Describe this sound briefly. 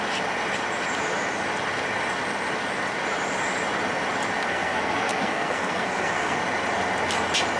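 Steady mechanical whir of a milling machine running.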